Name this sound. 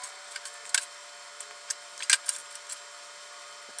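wire cutters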